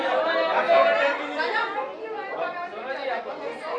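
Several voices talking over one another, a busy chatter with no one voice standing out.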